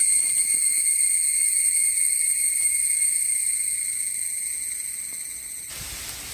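Insects shrilling steadily in forest, a chorus of high, unbroken tones. About six seconds in this gives way to a loud, low rushing rumble on the microphone.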